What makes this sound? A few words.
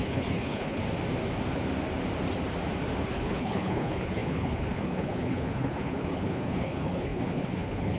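ambient noise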